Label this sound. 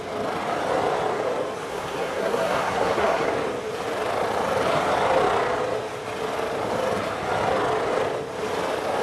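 cardboard scratching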